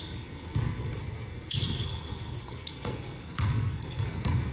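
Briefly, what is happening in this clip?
Basketball bouncing on a hardwood gym floor in irregular runs of dribbles.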